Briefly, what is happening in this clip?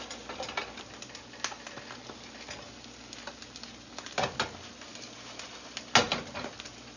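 Flipped eggs frying over easy in a nonstick skillet: a steady sizzle with many small crackling pops. A few sharper clicks and knocks stand out.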